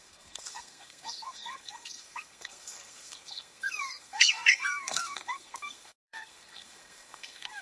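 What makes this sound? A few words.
puppy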